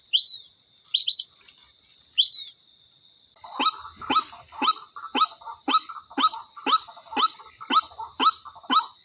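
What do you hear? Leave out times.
White-breasted waterhen (ruak-ruak) calling.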